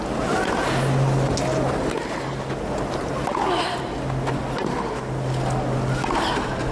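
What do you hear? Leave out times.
A tennis rally on a grass court: the ball is hit back and forth.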